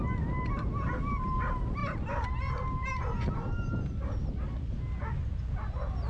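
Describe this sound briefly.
A group of sled dogs whining, howling and yipping.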